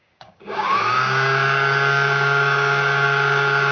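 Brother Compal Star sewing machine's motor spinning up quickly, then running steadily at fast speed while winding a bobbin.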